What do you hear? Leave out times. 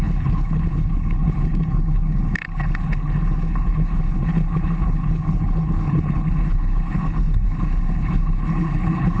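Steady, loud wind rumble and buffeting on the microphone of an action camera mounted on a moving road bike, with a few brief drops in level.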